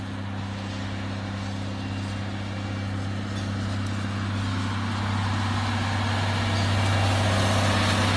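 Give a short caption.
Rail ballast cleaner's diesel engines running with a steady low drone that grows louder as the machine approaches.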